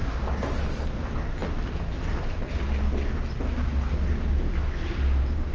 Ospedale Maggiore, Piazza dell'Ospitale, Trieste, Italy - corridor